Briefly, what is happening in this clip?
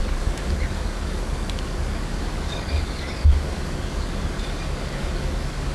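Forest ambience: scattered short bird chirps over a steady low rumble.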